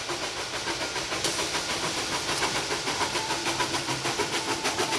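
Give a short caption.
Steam locomotive 423.0145, a ČSD class 423.0, working a freight train.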